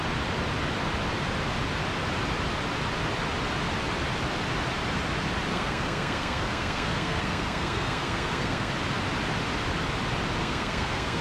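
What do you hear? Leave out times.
Steady rushing of a waterfall, loud and even.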